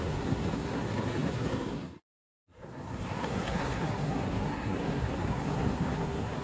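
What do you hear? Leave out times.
Steady rush of fast-flowing water in a trout-farm channel.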